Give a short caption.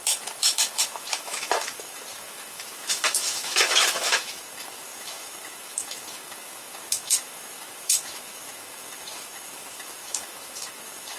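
Small plastic motor-kit parts being handled and worked with a small screwdriver.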